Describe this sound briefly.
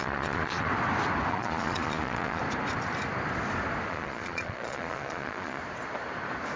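Steady rushing background noise, with faint scrapes and clicks of a hand digger and fingers working through soil and grass.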